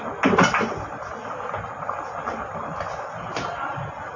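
A metal utensil clinking against a pot of soup: a sharp knock at the start, two more about half a second in, and a lighter one near the end, over a steady hiss.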